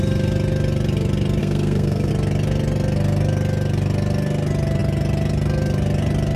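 Motorized bangka outrigger boat's engine running steadily under way, holding one even pitch throughout.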